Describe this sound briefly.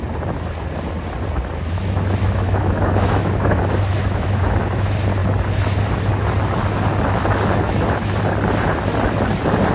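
Wind buffeting the microphone over choppy water slapping and splashing, with gusts coming and going and a low steady hum underneath for much of the time.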